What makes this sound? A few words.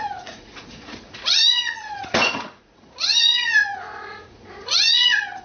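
cat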